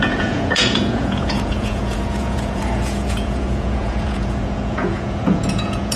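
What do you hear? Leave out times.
Metal clinks and taps from a brass hose fitting being handled and threaded onto the valve of a yellow MAPP gas cylinder.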